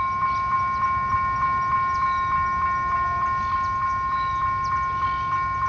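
Level-crossing warning bell ringing in an even rhythm, about four strokes a second, over the low rumble of an approaching GT22 diesel locomotive hauling a freight train.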